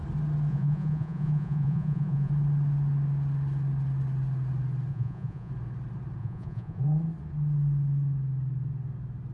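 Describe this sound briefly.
Infiniti Q50's muffler-deleted exhaust, heard from inside the cabin.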